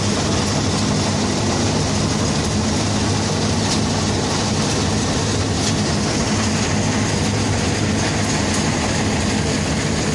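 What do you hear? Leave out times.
Rice combine harvester running steadily as it cuts paddy: a loud, even low drone of its engine and cutting and threshing machinery.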